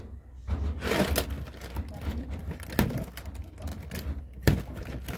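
Dry woven palm leaf crackling and rustling as the loose palm ends are trimmed off, with a scatter of sharp snips.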